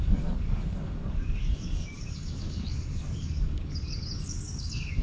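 A songbird singing in quick runs of high notes that step downward in pitch, the last runs near the end falling lowest, over a steady low rumble.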